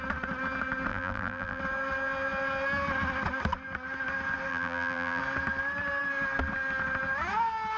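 Brushless electric motor of a Hobbyking Ariane 2 RC mono racing boat whining at a steady pitch, with many short sharp ticks over it. About seven and a half seconds in the whine rises sharply, then drops away near the end as the throttle comes off.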